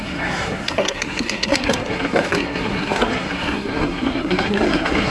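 Mountain bike rolling down a rough dirt trail: a steady rush of tyres on loose dirt and gravel. Between about one and two and a half seconds in there is a quick run of rattles and knocks from the bike as it goes over bumps.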